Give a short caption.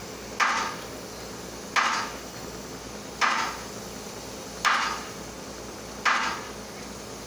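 Steady low hum of the cargo ship's engine machinery.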